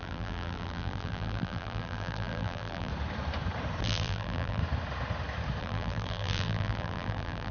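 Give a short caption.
Scania SBA 111 truck's six-cylinder turbodiesel running steadily as the truck moves slowly.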